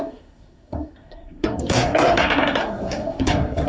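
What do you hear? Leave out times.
Foosball table in play: the ball knocked by the plastic players and clacking against the table, with the rods bumping as they are spun and slid. The knocks come in quick, irregular clusters.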